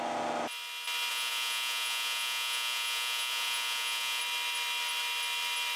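LH-15A induction heater running under power while a steel bar heats to glowing in its work coil: a steady electrical hum and whine made of several constant tones. The sound steps up to its steady level about half a second in.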